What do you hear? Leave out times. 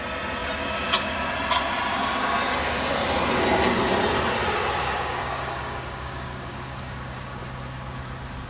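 A vehicle passing by.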